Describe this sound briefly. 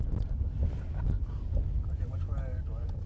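Low rumble of a car on the move, heard from inside the cabin, with wind buffeting the microphone.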